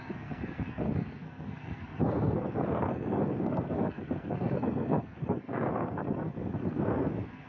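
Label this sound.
shouting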